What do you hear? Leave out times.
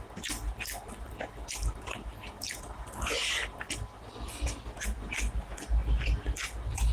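Close-miked eating sounds: a rapid series of wet clicks and smacks from chewing, with fingers squishing rice and curry together on the plate.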